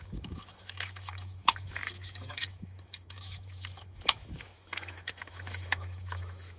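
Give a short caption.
Irregular small clicks, clinks and rubbing from hand work on an engine: spark plug wire boots pushed onto the plugs and tools handled. A steady low hum runs underneath.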